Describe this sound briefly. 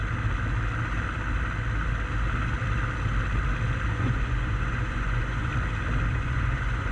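Pou-du-Ciel (Flying Flea) light aircraft's engine and propeller running steadily at an even pitch, picked up by a camera mounted on the aircraft's nose.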